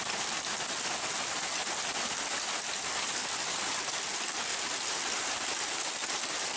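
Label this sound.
rain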